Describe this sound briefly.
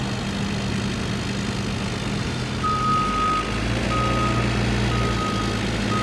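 CAT 308E2 CR mini hydraulic excavator's diesel engine running steadily, its note shifting as the hydraulics take load.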